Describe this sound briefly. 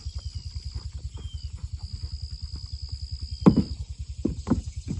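Horse trotting on arena sand, its hoofbeats soft and even, under a steady high drone.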